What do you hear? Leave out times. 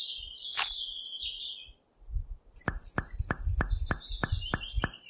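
Small birds chirping.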